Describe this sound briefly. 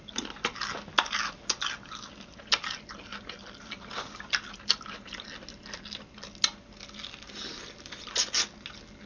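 Close-miked chewing of crispy fried chicken: irregular wet mouth smacks and crunches, some sharper than others.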